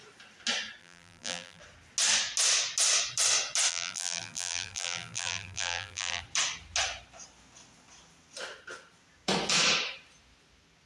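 Screw being driven by hand with a screwdriver into a wire mold box on wood paneling: a run of sharp clicks, about three a second, for about five seconds, then one louder knock near the end.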